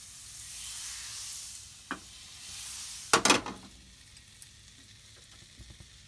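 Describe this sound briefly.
Butter melting and sizzling in a hot nonstick frying pan.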